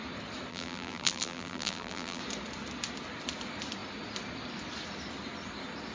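Steaks cooking on a charcoal barbecue grill, with scattered sharp pops and crackles of fat spitting, thickest around the middle, over a steady low hum.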